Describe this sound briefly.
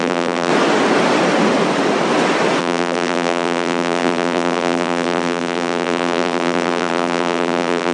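Wind rushing through bare trees and over the microphone, swelling and easing in gusts.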